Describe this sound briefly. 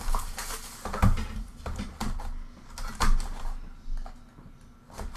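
An Upper Deck Allure hockey card box being opened and its foil card packs crinkling and tearing as they are handled, in irregular rustling spells with a few sharp knocks.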